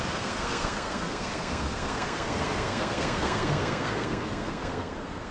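Ocean surf washing steadily onto the beach, with wind on the microphone; the wash swells a little past the middle.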